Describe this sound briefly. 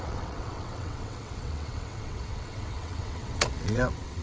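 Electric sunroof of a 2011 Mercedes C300 running, its motor driving the glass panel closed over the steady low hum of the idling car.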